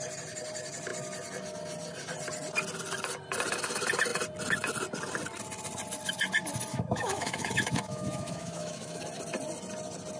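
A hand wire brush scrubbing rust off the metal body of an antique Mitsubishi sewing machine in quick scratchy strokes, broken off briefly twice.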